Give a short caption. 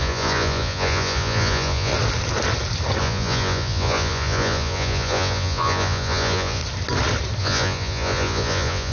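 Dung beetles frying in a hot metal wok, a steady high sizzle, with a metal spatula scraping and clicking against the wok as they are stirred.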